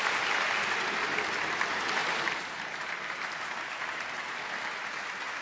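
Audience applauding, a dense steady clapping that eases a little about two and a half seconds in and carries on.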